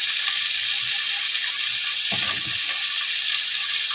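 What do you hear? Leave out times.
Beef pieces, sliced cucumber and baby corn sizzling steadily in a frying pan, with a few sharp pops now and then.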